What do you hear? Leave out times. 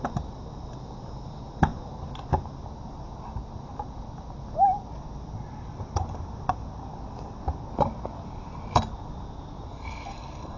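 Stunt scooter riding flat-ground on asphalt: wheels rolling.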